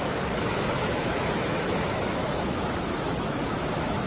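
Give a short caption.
Muddy floodwater rushing through a street in a steady loud roar.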